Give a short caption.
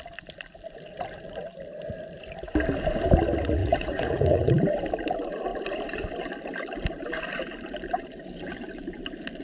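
Underwater sound picked up by a camera below the surface: muffled sloshing and gurgling of water with scattered small clicks. It gets louder and fuller.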